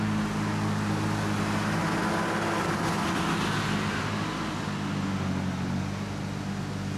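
Lawn-Boy 10520's two-stroke engine running steadily as it mows thick, damp grass, heard from a distance. A car passes on the road, rising to the loudest point about three seconds in and fading by about five seconds.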